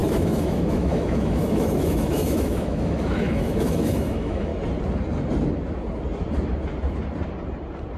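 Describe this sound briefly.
MBTA Red Line subway train running through the station on the far track, its wheels clacking over the rail joints.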